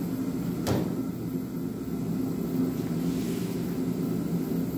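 Forced-air shop heater running with a steady hum. A single sharp knock comes about half a second in, and a cardboard box rustles as it is handled a few seconds later.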